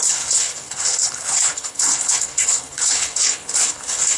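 A metal spatula scraping and stirring in a pan of coconut-milk sauce as it reduces on the stove, a quick scratchy stroke about two or three times a second.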